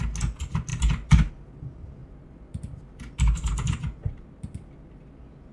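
Typing on a computer keyboard in two quick runs of keystrokes, the first ending with one louder key press, then a few last keystrokes near the end.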